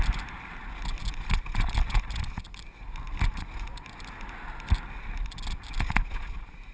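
Mountain bike descending a dirt and gravel downhill trail at speed: a steady rush of tyre and wind noise, with frequent sharp knocks and rattles as the bike hits bumps.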